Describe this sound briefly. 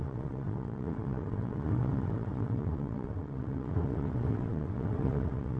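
Car engine and road noise heard from inside the cabin while driving on track.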